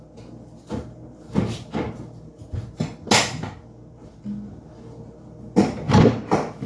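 Household handling noises close to the microphone: a string of short knocks and scrapes, the loudest about three seconds in and a cluster near the end.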